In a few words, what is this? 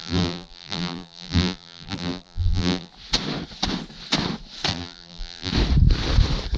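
footsteps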